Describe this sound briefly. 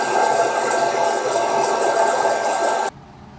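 Fresh Roast SR700 hot-air coffee roaster running, its fan blowing hot air through the beans in the chamber with a steady, pretty loud whooshing whir.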